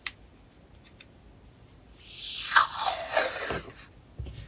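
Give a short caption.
Tape pulled off a small roll and pressed onto a paper envelope by hand: faint light ticks.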